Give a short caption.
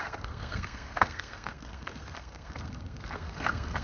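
Canyon Strive mountain bike rattling down a rough, rocky trail: a fast irregular run of knocks and clatters from tyres, chain and frame over rocks, over a steady low rumble of wind on the helmet or chest-mounted action camera.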